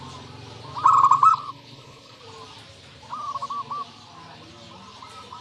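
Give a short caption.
Zebra dove (perkutut) singing.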